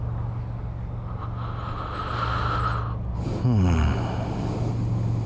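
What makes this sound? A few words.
vehicle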